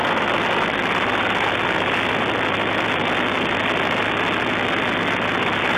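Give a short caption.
Zetor 3511 tractor's three-cylinder diesel engine running steadily and loud, close up, as the tractor drives along.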